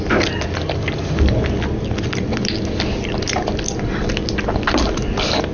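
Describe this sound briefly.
Close-miked chewing and mouth smacks of a person eating boiled fish curry and rice by hand, with many irregular clicks and a few crunchy bites.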